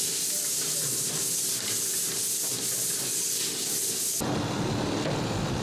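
Drywall pole sander rasping up and down a wall in steady strokes, about two a second. About two-thirds of the way through it cuts off, and a steady low rumble of outdoor noise follows.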